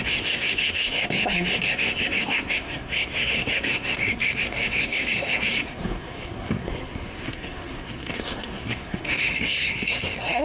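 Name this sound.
rasping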